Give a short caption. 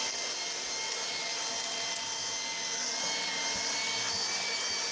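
Vacuum cleaner motor running steadily with a high whine whose pitch drifts up and down as the suction load changes.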